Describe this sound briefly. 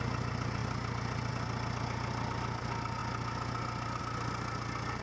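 Ford 901 Diesel tractor's four-cylinder diesel engine idling steadily.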